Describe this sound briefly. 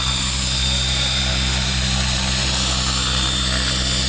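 Radio-controlled model helicopter flying low: a steady rotor and motor hum with a thin high whine held above it.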